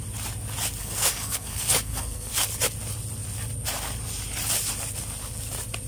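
Dry banana leaves crackling and rustling as they are pressed by hand into a woven plastic sack, a string of irregular sharp crinkles.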